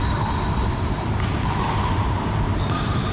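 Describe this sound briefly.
Pickleball paddles hitting plastic balls on several courts at once: many irregular sharp hits, echoing in a large hall, over steady background noise.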